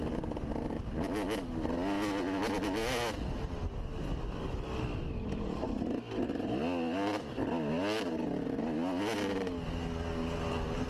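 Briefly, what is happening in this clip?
2003 KTM SX 250 two-stroke motocross engine revving up and dropping off again and again as the bike is ridden round a dirt track, heard from a helmet-mounted camera. Occasional short clatters from the bike on the bumps.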